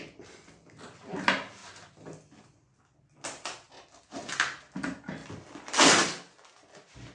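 Plastic parcel wrapping being torn open by hand: irregular crinkling and rustling, with a louder rip about five and a half seconds in.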